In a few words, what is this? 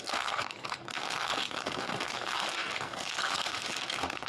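card pack wrapper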